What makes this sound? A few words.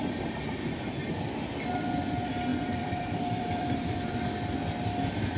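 train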